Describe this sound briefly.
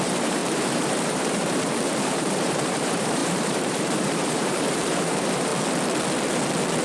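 Piper PA-32 single-engine six-cylinder piston aircraft in flight: a steady, unchanging drone of engine and propeller mixed with air rushing past a camera mounted outside under the wing.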